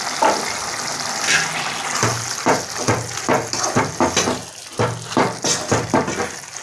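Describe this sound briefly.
Minced chicken masala cooking in a metal pot with a steady sizzling hiss.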